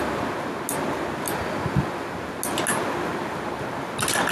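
Scattered sharp clicks of a computer mouse, a few single clicks and then a quick run of several near the end, over a faint steady hiss.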